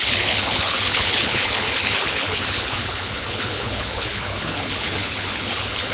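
Jets of water from a fountain spraying and splashing close by, a steady rushing hiss.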